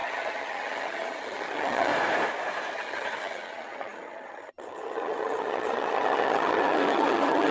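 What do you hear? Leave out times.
Passenger coaches rolling past with steady wheel-and-rail noise.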